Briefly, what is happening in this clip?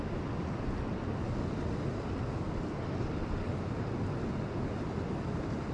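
Steady rush of a fast-flowing small stream, swollen and running quickly after overnight snow.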